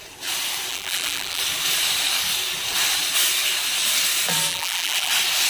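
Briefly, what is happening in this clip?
Chicken hot dogs boiling in a small amount of water in a pan over medium heat, a steady hiss of bubbling and steam as the water cooks down. The hiss drops and returns a few times.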